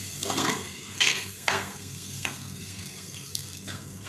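A spoon stirring and scraping in a clay pot of frying shallots as thick tamarind water is poured in, with several short scrapes over a soft sizzle.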